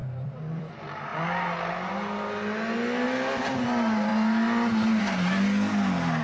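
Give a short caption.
Rally car engines, Renault Clios among them, driven hard: the engine note climbs steeply, drops at each gear change or lift for a corner, and climbs again, over and over as several cars pass in turn.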